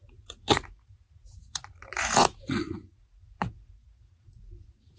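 Small plastic action-figure parts handled between the fingers: a few faint, sharp clicks and a short scraping, crunchy rustle about two seconds in as the soft plastic hood is worked loose from the skeleton head.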